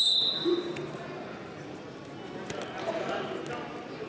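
A referee's whistle blows one short, shrill blast at the start, restarting the wrestlers from neutral. After it come gym crowd voices and a few scattered thuds on the mat.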